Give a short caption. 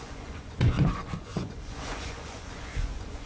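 Hands working on a flower arrangement.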